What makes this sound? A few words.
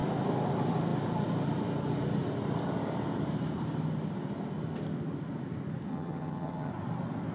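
vehicle engine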